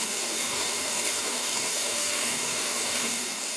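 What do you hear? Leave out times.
Specialist concrete drill cutting into reinforced concrete.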